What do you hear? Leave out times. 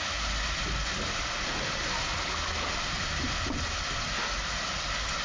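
Curry powder mixed with water hitting hot oil with garlic and onion in a pot.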